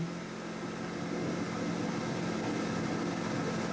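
Leica HistoCore Pearl tissue processor starting its cleaning program: a pump comes on about a quarter second in and runs with a steady hum over a hiss, growing slowly louder, as the machine performs its pre-run check.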